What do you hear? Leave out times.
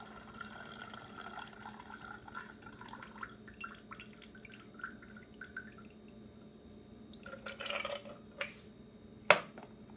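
Stirred cocktail poured from a mixing glass through a julep strainer into a rocks glass.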